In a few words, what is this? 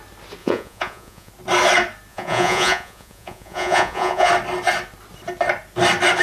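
hand file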